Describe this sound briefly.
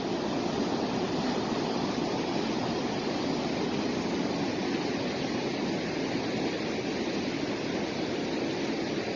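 Muddy flash-flood water rushing in a torrent over a road and through a channel: a loud, steady rush of water.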